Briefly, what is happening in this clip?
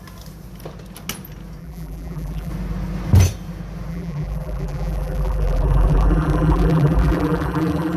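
A few light clicks.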